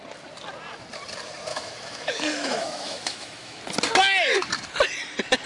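Skateboard wheels rolling on concrete under voices calling out. A short call comes about two seconds in and a loud shout a couple of seconds later, followed by a few sharp clacks near the end.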